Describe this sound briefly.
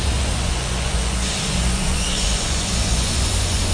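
Diesel engine of an approaching CSX freight locomotive running, a steady low drone.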